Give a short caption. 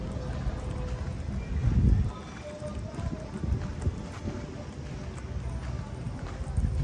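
Footsteps walking on a gravel path, with people talking faintly in the background.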